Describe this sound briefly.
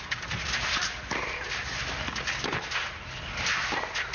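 Tennis rally.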